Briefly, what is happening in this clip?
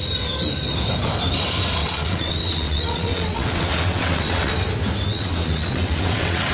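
Coal hopper cars of a freight train rolling past close by: a heavy, steady rumble of steel wheels on rail, with a thin, wavering high-pitched wheel squeal that comes and goes.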